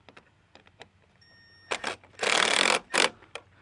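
Light clicks, then short bursts of scraping, rattling noise as a quarter-inch impact driver with a 5 mm Allen-bit extension is handled and brought to the clamp bolt of a roof-rack crossbar. The loudest burst lasts about half a second, a little past halfway.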